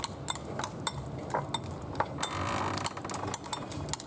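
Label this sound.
chopsticks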